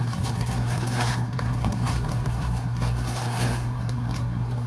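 Plastic packaging rustling and crinkling in short bursts as a poly mailer bag is handled and an item in a plastic bag is pulled out, over a steady low hum. The rustling thins out after about four seconds.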